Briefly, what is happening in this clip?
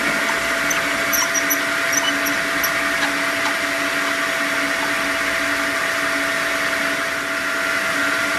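Small metal lathe running with a steady whine while a drill bit bores out the centre of a socket held in its chuck.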